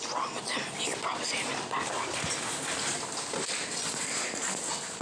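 Soft, unintelligible whispering, with scattered short clicks and rustles.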